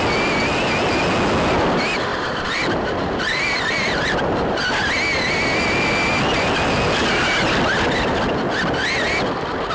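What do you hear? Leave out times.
Onboard sound of an RC short course truck racing on dirt. The motor and drivetrain give a high whine that rises and falls with throttle and drops sharply a few times as the truck slows for corners. Under it runs a constant loud rattle of chassis and dirt noise.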